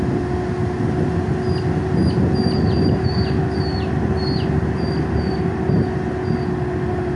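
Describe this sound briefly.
Vehicle engine running steadily at low speed with a constant drone and road rumble, heard from the vehicle itself as it paces runners.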